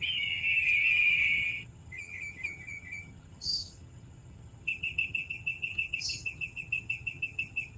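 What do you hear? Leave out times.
Birds singing: a long series of varied chirps and rapid trills, one short phrase after another with brief gaps.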